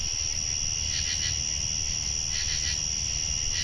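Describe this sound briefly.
Evening chorus of crickets.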